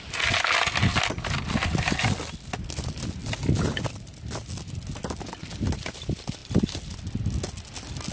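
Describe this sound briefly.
Steel chain rattling and clinking as it is picked up and its links handled and untangled.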